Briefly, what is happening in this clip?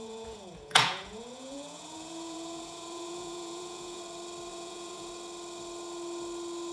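Electric pottery wheel motor humming steadily, its pitch sliding to a new level a few times as the wheel's speed changes.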